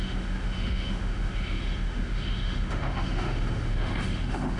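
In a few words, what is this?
backup alarm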